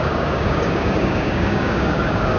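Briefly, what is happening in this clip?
Steady outdoor city ambience at a station forecourt: a continuous wash of traffic and open-air noise.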